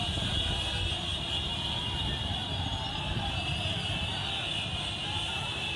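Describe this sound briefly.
Crowded street traffic: motorcycle and car engines running among a dense crowd, with a steady high-pitched din of many horns and scattered voices.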